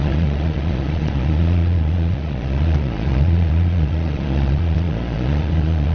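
Steady low roar of an airliner cabin in flight, engine and airflow noise, with a few faint light ticks.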